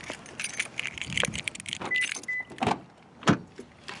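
Car keys jangling with handling noise, two short high beeps about two seconds in, then a sharp click about three and a half seconds in as a car door is opened.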